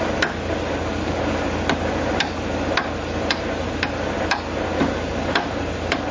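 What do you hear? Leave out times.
Rubber mallet knocking repeatedly on a metal wheel hub to seat it on the tractor's axle.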